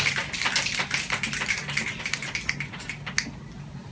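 Audience snapping their fingers in applause for a finished poem: a dense scatter of many quick snaps that thins out and stops about three and a half seconds in.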